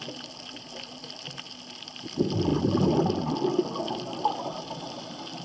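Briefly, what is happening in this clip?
Scuba regulator exhaust bubbles heard underwater.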